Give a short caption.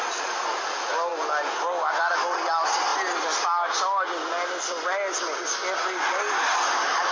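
Tinny, thin-sounding police body-camera recording of men talking and arguing over one another.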